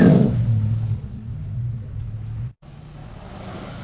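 A motor or engine running with a low, steady hum, swelling loudest right at the start, then dropping out briefly near three seconds in and going on quieter.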